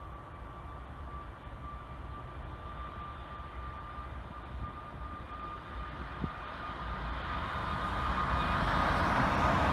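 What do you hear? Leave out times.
Boeing 737 MAX's CFM LEAP-1B turbofan engines at take-off thrust as the jet rolls, lifts off and climbs past: a steady high fan whine over a low rumble.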